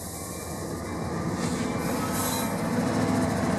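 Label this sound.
freight train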